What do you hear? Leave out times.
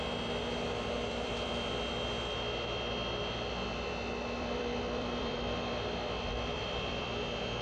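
Electric-hydraulic power unit of a BendPak MaxJax portable car lift running steadily as it raises a full-size SUV close to its 6,000 lb rated capacity.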